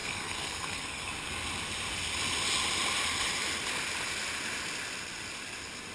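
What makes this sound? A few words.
river rapids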